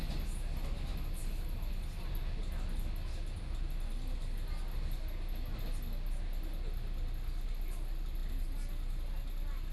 Banqiao, Taiwan - inside the Trains
inside the Trains, Sony PCM D50 + Soundman OKM II